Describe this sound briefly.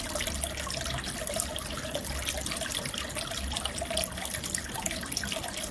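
Aquarium water trickling and bubbling steadily, as from a filter outflow, with fine crackle and no change throughout.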